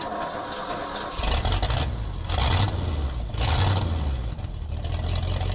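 A large engine catching about one and a half seconds in and then running with a low engine note that swells up and down a few times.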